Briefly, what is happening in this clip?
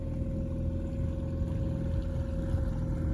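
Mercury outboard motor running steadily at trolling speed: a constant low drone with a steady whining tone over it, and propeller wash churning behind the stern.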